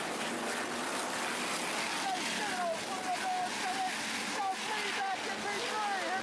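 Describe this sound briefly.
A field of IMCA Hobby Stock race cars running at racing speed on a dirt oval: a dense, steady engine and tyre noise.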